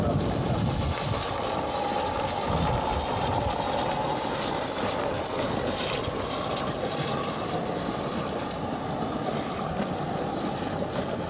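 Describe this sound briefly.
Gauge 1 live-steam model train running on garden track.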